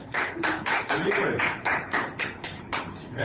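Hands clapping in a steady rhythm, about four claps a second, for a little over three seconds, with voices faint underneath.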